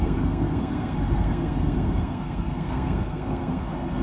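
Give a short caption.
JCB 3DX backhoe loader's diesel engine running steadily while the backhoe digs soil and swings loads into a tipper truck.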